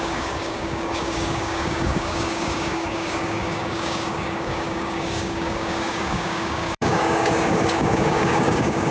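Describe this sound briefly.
Electric blower fan forcing air into a small blast furnace while it is tapped: a steady roar with a constant hum.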